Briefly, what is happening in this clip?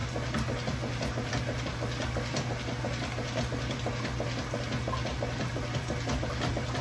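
Kenmore Ultra Fabric Care top-load washing machine running: a steady low motor hum under an even wash of noise, with many small irregular clicks.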